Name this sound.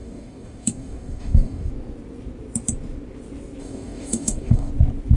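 computer mouse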